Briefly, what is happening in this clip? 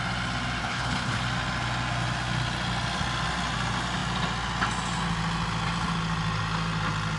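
Kubota M6040SU tractor's diesel engine running steadily under load while pulling a disc plough.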